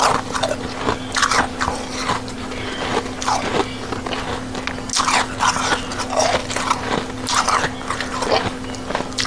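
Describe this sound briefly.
Close-up biting and chewing of powdery blended ice.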